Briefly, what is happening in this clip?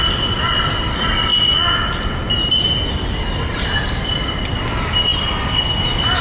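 Outdoor bushland ambience: several birds calling, with short chirps and falling whistled sweeps, over a steady high-pitched drone.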